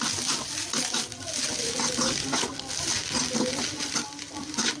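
Fried rice vermicelli being stir-fried in a non-stick wok: a spatula scraping and knocking against the pan in irregular clicks while the noodles are lifted and tossed, over a faint sizzle.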